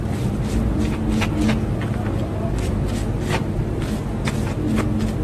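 Silicone pastry brush working wet whipped egg white over a paper towel on skin: faint, irregular soft brushing and rustling strokes.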